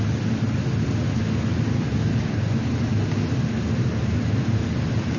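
Handheld kitchen blowtorch burning steadily, a continuous hiss with a low rumble, as its flame is played over grilled squid.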